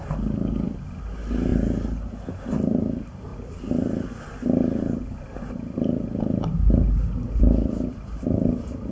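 Bengal cat purring, faint and steady, swelling and fading about once a second with its breathing.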